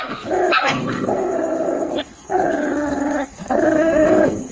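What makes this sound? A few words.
puppies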